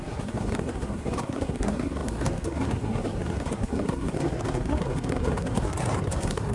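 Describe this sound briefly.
Steady wind rush over the microphone of a Suzuki V-Strom motorcycle riding at road speed, with the motorcycle's running noise underneath.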